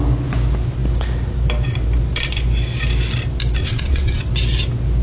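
FX Crown's steel barrel liner being slid into its barrel sleeve: a run of faint metallic clicks and scrapes starting about two seconds in and lasting about three seconds, over a low steady hum.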